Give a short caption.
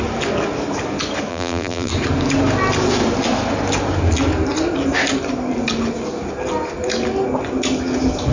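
Close-up eating sounds of chicken hearts and rice eaten by hand: many sharp wet clicks and smacks of chewing.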